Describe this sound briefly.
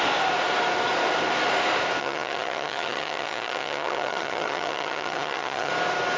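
Westinghouse R68 subway car running through the tunnel and into a station, heard from inside the car.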